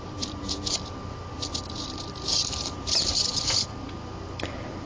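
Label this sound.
wire connector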